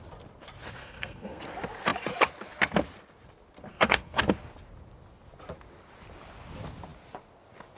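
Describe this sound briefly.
Sharp clacks and knocks of hands working the hardware and cover of a truck's rooftop tent, scattered.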